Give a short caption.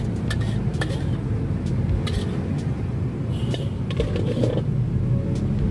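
Clinks and taps of utensils and dishes at a street food cart, scattered sharp clicks over a steady low rumble of street background.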